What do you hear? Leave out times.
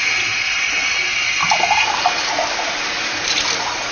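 Kitchen faucet running a steady stream of cold water into a glass measuring cup held over a stainless steel sink.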